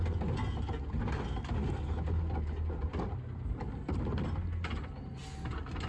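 Garbage truck's engine running with a rapid string of clanks and knocks from its mechanism handling a trash cart.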